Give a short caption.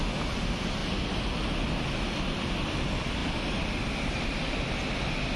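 Steady rushing of the Saraswati river's waterfall plunging through a narrow rock gorge, an even water roar throughout.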